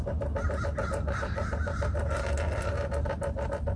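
Wind rumbling on the microphone, with a fast, irregular crackle over it, while dark used oil thinned by engine flush streams from the oil pan drain plug.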